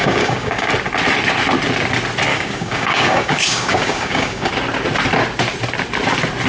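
Rustling and handling of shoe packaging, uneven and ongoing, with a few sharper rustles or light knocks, the clearest a little over three seconds in and around five seconds in.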